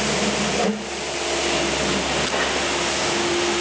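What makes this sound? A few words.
machine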